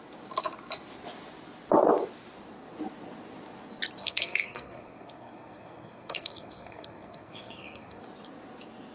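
Kitchen handling sounds around a glass of milk on ice: a single heavy knock about two seconds in, then a cluster of sharp clicks and clinks about four to five seconds in, with a few lighter clicks later.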